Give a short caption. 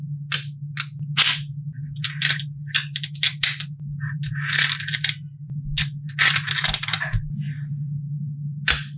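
Small magnetic balls clicking sharply as strips of them are snapped onto a model built of magnetic balls.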